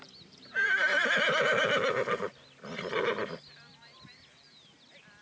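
A horse whinnying twice: one long, quavering neigh, then a shorter one about a second later.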